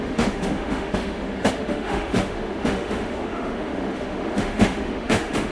tambour train, Arkhangelsk Region, Russia - tambour train
tambour train
Recorded on Zoom H4n.
В тамбуре поезда.